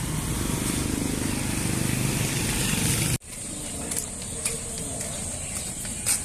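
Outdoor street background: a steady rush of noise that cuts off abruptly about three seconds in. A quieter street background with a few faint ticks follows.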